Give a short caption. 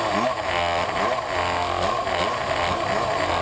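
Two-stroke engine of a tuned 70cc Puch Maxi racing moped running, its revs rising and falling as it rides slowly off the track into the pits.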